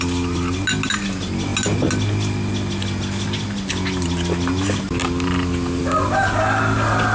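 Metal spoon clinking against a ceramic plate and bowl while eating, a few sharp clinks about a half to one and a half seconds in, over a steady low hum.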